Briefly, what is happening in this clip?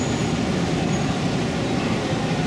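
G scale model trains running on the layout: a steady running noise.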